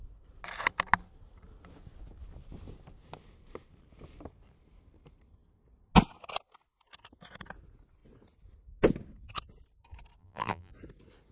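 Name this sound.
rifle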